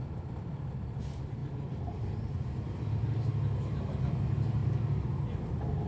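Inside a 2011 NABI 40-SFW transit bus, its Cummins ISL9 diesel engine running with a steady low drone that grows louder about three seconds in.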